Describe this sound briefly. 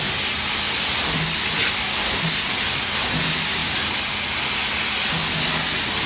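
Hot-water carpet extraction wand pulled across carpet, its vacuum suction and spray making a loud, steady hiss, with a low hum that comes and goes.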